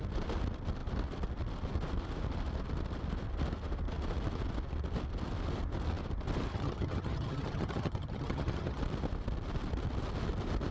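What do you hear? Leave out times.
A car driving at speed, heard through a GoPro mounted on the outside of the car: wind rushing over the microphone and road noise make a steady, loud rumble with no distinct engine note.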